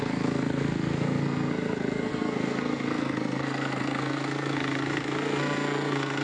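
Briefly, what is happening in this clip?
2011 Honda CRF250R's single-cylinder four-stroke engine catching on a cold kick-start and running at a steady idle, through an FMF titanium exhaust. The idle note shifts slightly a couple of times.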